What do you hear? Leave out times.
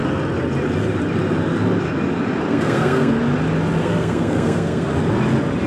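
A pack of BriSCA F1 stock cars' V8 engines racing together, many engines overlapping in a loud, continuous blare whose pitches rise and fall as the cars accelerate and pass.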